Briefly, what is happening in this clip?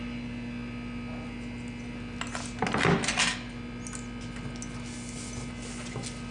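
Steady electrical mains hum.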